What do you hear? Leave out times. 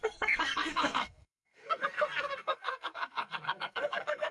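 A person laughing.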